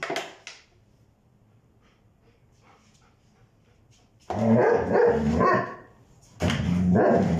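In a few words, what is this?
dog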